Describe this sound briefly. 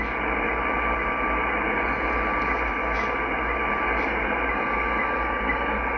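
Shortwave radio audio from a Yaesu FTdx10 tuned to a weather fax transmission: one steady tone over the hiss of band noise.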